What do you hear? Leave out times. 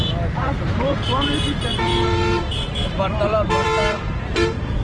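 Vehicle horns honking in street traffic.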